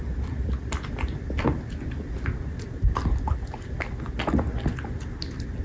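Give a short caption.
Miniature dachshund eating a summer vegetable salad of cucumber and tomato pieces, with many small crunches and bites as it chews.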